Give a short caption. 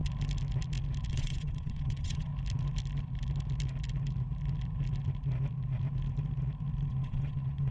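Wind buffeting the microphone of an action camera on a road bicycle at race speed: a loud, steady low rumble with tyre-on-asphalt hiss.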